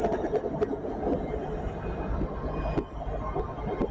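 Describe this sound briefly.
Diesel train running through the station at close range.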